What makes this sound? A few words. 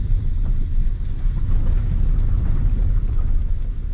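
car interior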